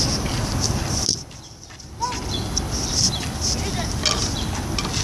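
Steady outdoor background noise with scattered faint, short high chirps and a few sharp clicks. About a second in, a click is followed by the sound going almost dead for under a second before the background returns.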